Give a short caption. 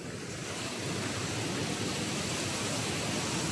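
Rough Andaman Sea surf breaking close by and foam washing up the sand.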